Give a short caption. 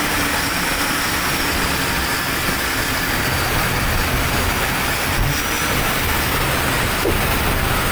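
Angle grinder with a cutting disc running steadily while it cuts into the steel core of a microwave oven transformer, its whine now and then sweeping down and back up in pitch.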